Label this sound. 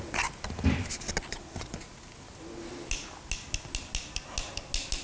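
castanets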